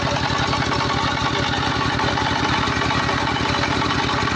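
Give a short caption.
Small engine running steadily under load, belt-driving a centrifugal water pump, with a rapid, even run of firing pulses.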